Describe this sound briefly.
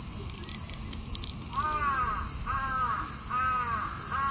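A steady high-pitched insect chorus.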